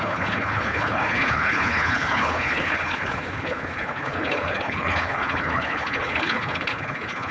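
Steady road and engine noise of a moving vehicle, heard from inside it, with light rattles and clicks in the second half.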